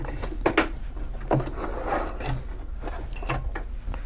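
A home sewing machine being handled after a basting seam: several sharp clicks about a second apart, with the rub of cotton fabric as the stitched strip is drawn out from under the presser foot.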